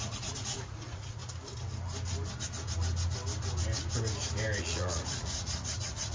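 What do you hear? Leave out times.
Electric power sander running steadily: a low motor hum under an abrasive hiss.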